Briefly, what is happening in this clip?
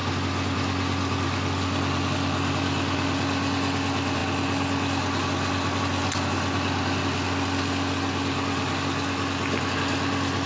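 Steady, unchanging low machine hum.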